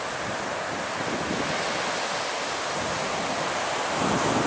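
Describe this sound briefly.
Wind buffeting the microphone over breaking surf.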